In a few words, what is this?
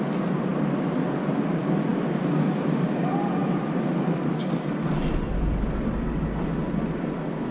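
background noise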